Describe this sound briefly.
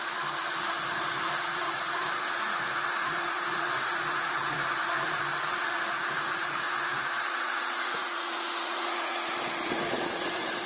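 Small CNC router at work: the spindle motor runs with a steady whine while a V-bit carves lettering into a wooden board, and the stepper-driven axes move the gantry.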